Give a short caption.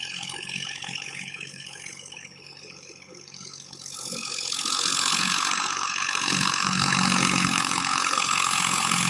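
Tractor engine running under load while it drags a rotary tiller through a flooded, muddy paddy.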